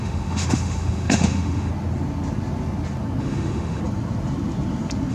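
A thrown baseball, a changeup, smacking into the catcher's leather mitt once, a sharp pop about one and a half seconds in, with a couple of fainter knocks just before it. A steady low rumble runs underneath.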